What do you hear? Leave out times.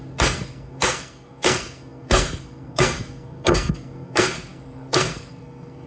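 Hammer blows on a laser-welded stainless steel piece, testing whether the weld holds.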